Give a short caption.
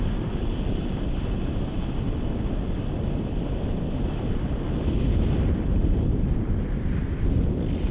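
Wind from a paraglider's flight rushing over an action camera's microphone.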